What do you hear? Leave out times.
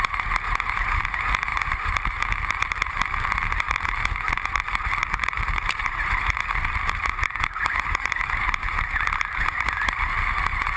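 Hobbyking Turnigy 1/10 brushless RC buggy driving over snow, heard on board the car: a steady, even mix of motor and drivetrain whine with tyres churning through snow.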